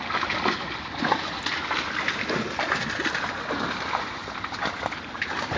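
Water splashing and sloshing irregularly in a shallow pond as a fishing net is hauled through it, with many small splashes.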